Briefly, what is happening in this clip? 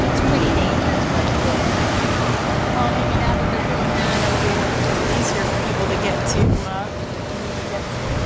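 Steady rush of river water churning through the open floodgates of a hydroelectric dam, with wind buffeting the microphone.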